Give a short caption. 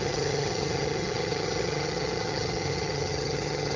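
Boat engine running steadily at constant speed, a loud drone with a fast, even pulsing chug.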